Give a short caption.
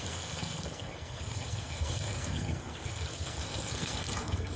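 Water showering from the rose of a metal watering can onto seedlings and soil, a steady trickle and spray.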